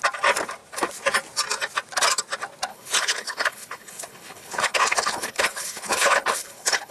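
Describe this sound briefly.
Ratchet of a torque wrench clicking in runs of strokes with short pauses, tightening the 3/8-inch bolts of a stainless steel exhaust band clamp. The bolts keep turning without building torque past about 40 foot-pounds, which the owner takes for the bolts or the stainless mount stretching.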